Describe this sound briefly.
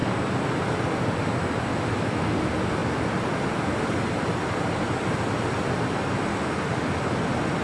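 Steady, even hiss-like room noise with no speech and no distinct events.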